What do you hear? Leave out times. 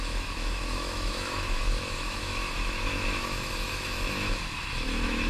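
Trail bike engine running as it is ridden along a rough dirt track, heard from the rider's helmet, with rises and falls in engine speed.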